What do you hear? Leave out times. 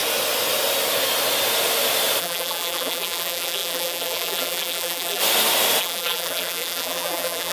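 Parrot AR.Drone quadcopter flying, its four propellers spinning with a steady hiss-like whir that holds even throughout.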